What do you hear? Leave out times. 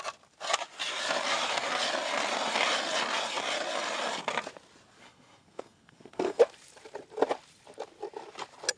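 Hand-cranked ice auger boring through pond ice: a steady rasping grind of the blades biting the ice.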